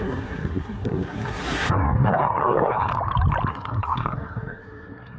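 Wind buffeting the microphone over beach surf. About one and a half seconds in, it cuts off abruptly and gives way to a louder, muffled sound with a wavering tone.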